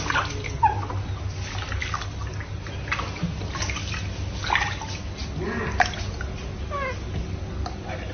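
Water splashing and sloshing in a plastic tub as baby monkeys are washed by hand, with a few short, high squeaks from the baby monkeys falling in pitch, one about half a second in and two near the end.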